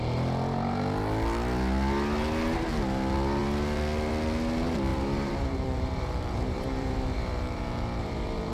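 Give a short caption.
KTM 1190 Adventure's V-twin with aftermarket Arrow exhaust headers, under hard acceleration and deceleration on track. The revs climb and fall again and again through the gears.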